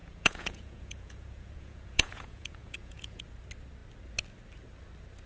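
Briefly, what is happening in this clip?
Knife blade pressed and scraped hard across the polished face of a submersible motor thrust bearing disc in a scratch test of its hardness, giving about five sharp clicks spread irregularly, with fainter ticks between them.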